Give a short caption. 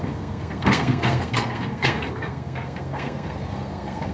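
Hydraulic excavator's diesel engine running steadily while it digs clay.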